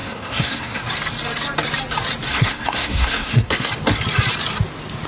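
A spoon stirring thick ketchup-based barbecue sauce in a metal bowl: irregular scraping and knocking strokes against the bowl, starting about half a second in.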